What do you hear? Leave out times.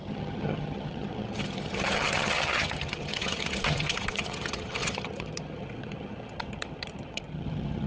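Objects being crushed under a car's tyre. Loud cracking and crunching comes in several bursts.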